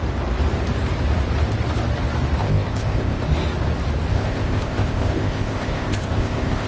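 Heavy rain falling steadily on pavement, an even hiss without breaks.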